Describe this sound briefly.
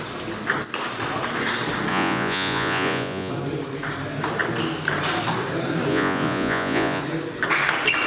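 Table tennis ball clicking back and forth in a rally, struck by the bats and bouncing on the table, one player's penhold bat faced with long-pimpled rubber.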